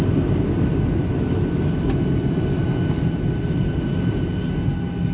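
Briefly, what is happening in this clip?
Inside the cabin, the engines and airflow of a Boeing 737-600 make a loud, steady rush with whining tones as it lands.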